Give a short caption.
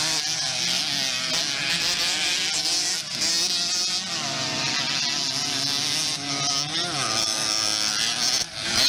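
Several small motorcycles racing around a dirt track, their engines revving up and down, several at once with rising and falling pitch.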